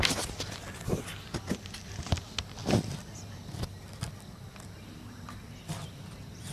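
Irregular short knocks and clicks, loudest just after the start and about three seconds in, thinning out in the second half.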